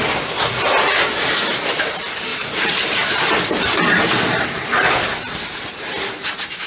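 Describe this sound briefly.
Caving gear clinking and scraping as a caver moves on rope: metal carabiners and rigging hardware knocking, with rope and suit rubbing on rock. Irregular.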